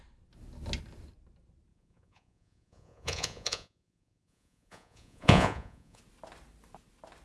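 Handling noise from a Dyson Airblade 9kJ hand dryer's main body being unfastened and lifted off its wall mounting bracket. There is a light knock, then a quick rattle of clicks about three seconds in. A loud clunk comes about five seconds in as the body comes off the bracket, followed by a few softer knocks.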